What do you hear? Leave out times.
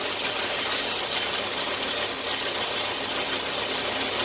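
A shop power tool running steadily with a continuous hiss.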